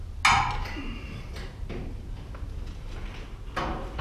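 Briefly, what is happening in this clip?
Metal clicks and clinks of steel winding bars working against a garage door torsion spring's winding cone.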